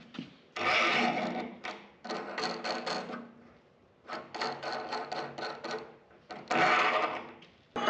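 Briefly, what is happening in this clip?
Steel clamp parts and magnetic bases being handled on a steel welding table: short bursts of metal clicks, knocks and scraping, about six in all, with brief pauses between.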